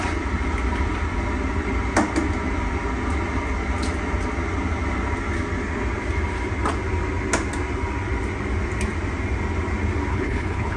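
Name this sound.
kitchen appliance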